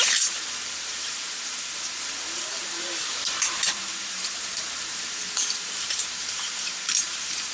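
Small wooden model-ship parts and a wooden glue applicator stick being handled while wood glue is applied, giving a few sharp clicks and taps over a steady hiss, the loudest two about three and three and a half seconds in.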